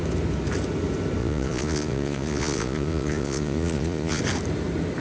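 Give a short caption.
Steady low hum of the inflatables' electric blower fans.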